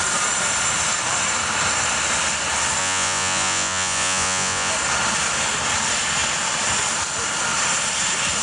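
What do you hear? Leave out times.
Bell 412 helicopter running on the ground with its rotors turning: its twin turbine engines give a steady whine with a thin high tone over the rush of the rotors, holding an even level throughout.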